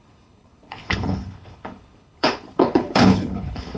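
A big screwdriver prying the oil seal out of the rear output housing of a Land Rover LT230 transfer box: metal scraping from about a second in, then a run of sharp knocks and clatters, the loudest about three seconds in, as the seal is levered free.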